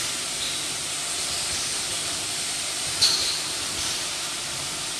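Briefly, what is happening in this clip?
Automatic 16-nozzle bottle filling machine running: a steady hiss of compressed air.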